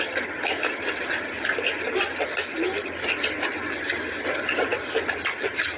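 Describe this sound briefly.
Wet squelching of fingers mixing curry-soaked rice on a plate, with chewing and lip-smacking. Many small clicks and smacks.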